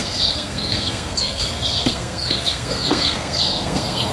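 A bird chirping over and over, short high notes at about two or three a second, over faint outdoor background noise.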